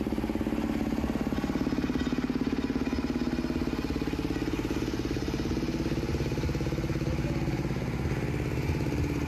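Engine running steadily and loudly with a fast, even pulse.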